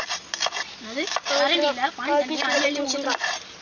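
Steel knife chopping shallots on a wooden cutting board: about six sharp, irregularly spaced blade strikes against the board. A voice sounds in the background through the middle of the chopping.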